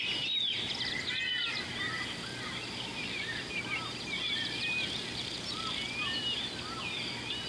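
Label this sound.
birds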